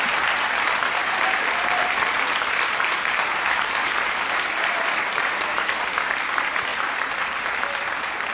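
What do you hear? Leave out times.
A large congregation applauding: a dense patter of many hands clapping that slowly dies away.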